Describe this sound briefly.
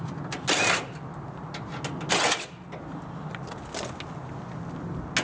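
Cordless drill with a Phillips bit running, backing screws out of the sheet-metal panel of a mini-split outdoor unit. A steady low motor hum is broken by a few short, loud metallic rattles and clanks.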